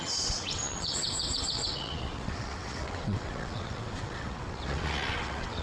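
A small songbird singing: a quick run of about six high chirps about a second in, over a steady low background hum of outdoor noise.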